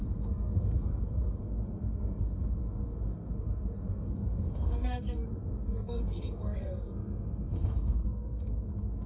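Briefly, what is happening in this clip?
Car engine and road rumble heard from inside the cabin while driving, steady and low.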